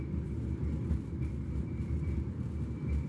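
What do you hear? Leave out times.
Low-floor 71-134K (LM-99K) tram running along the track, heard from inside the car: a steady, dense low rumble of wheels and running gear, with a faint constant whine and a few scattered clicks.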